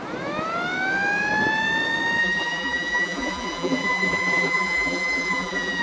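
A siren winding up in pitch over about a second and a half, then holding a steady wail that sags slightly near the end.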